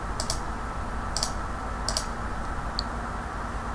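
About six faint, sharp clicks, some in quick pairs, over a quiet steady low hum.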